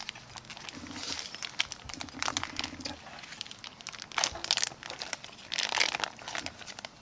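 Plastic bacon package being peeled open by hand: the film crinkles and tears in irregular bursts, loudest in two rips a little past the middle.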